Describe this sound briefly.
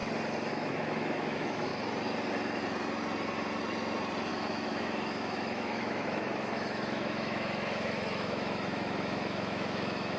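Mountfield 1530H ride-on lawnmower engine running steadily, with an even, unchanging note.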